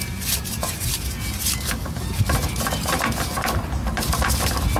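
DEF filter housing cap being unscrewed by hand from a truck's DEF pump, giving irregular light clicks and scrapes.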